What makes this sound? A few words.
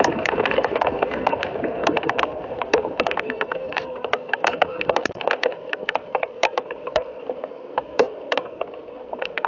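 clicks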